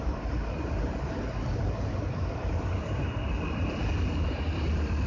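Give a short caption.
R160A-1 New York City subway train running along the track, heard from inside the front car: a steady rumble of the wheels on the rails, with a faint high whine now and then.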